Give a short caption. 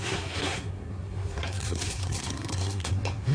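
Soft rustling and light handling of small objects.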